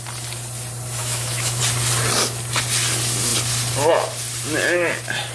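A steady hissing noise with a low, constant hum underneath, swelling a little in the middle.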